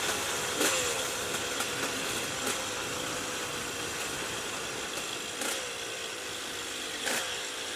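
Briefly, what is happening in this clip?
KTM EXC 125's single-cylinder two-stroke engine running under way, its buzzing pitch rising and dipping as the throttle is opened and eased off, over a steady hiss.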